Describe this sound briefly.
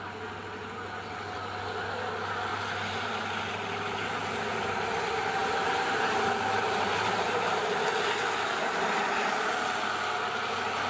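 Diesel-hauled passenger train running past.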